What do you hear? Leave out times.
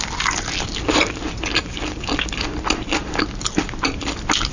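Crunching and chewing of spicy glazed fried chicken: repeated crackly bites into the coated skin.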